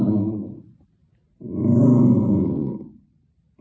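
A long-haired tabby cat growling low in two drawn-out growls with a short silent gap between them, guarding the ball it holds under its paw.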